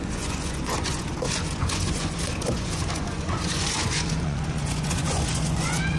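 Clear plastic protective film being peeled and pulled off a new car's door trim panel, crinkling and crackling, with two sharper snaps about a second and a half and two and a half seconds in.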